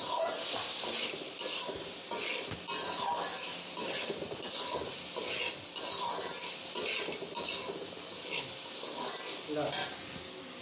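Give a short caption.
A metal spatula stirring and scraping fried vegetables and egg around a large metal karahi, in irregular strokes with clinks against the pan, over a steady sizzle of frying oil.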